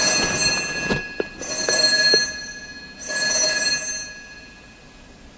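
Altar bell rung three times, about a second and a half apart, each ring a clear high ringing that fades within about a second: the bell that marks the elevation of the host at the consecration.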